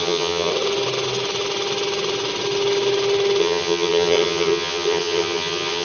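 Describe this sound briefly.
The printer of a seca MyCardioPad ECG machine printing out a 12-lead ECG trace: a steady mechanical hum with a hiss of feeding paper.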